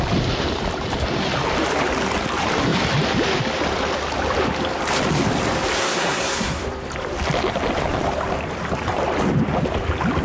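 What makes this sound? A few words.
water splashing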